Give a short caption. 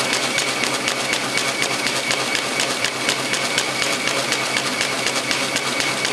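Air-feed paper folding machine starting up.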